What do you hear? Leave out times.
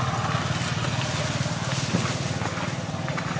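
A motor running steadily with a low, even drone, with a few short clicks on top.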